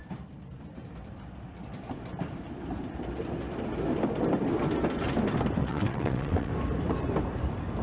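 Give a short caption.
Narrow-gauge steam train passing close by, locomotive and carriages clattering over the rails.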